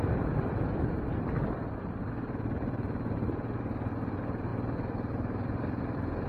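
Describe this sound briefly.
Yamaha Raptor 700R sport quad's single-cylinder engine running under way on a dirt trail, its level rising and easing a little with the throttle.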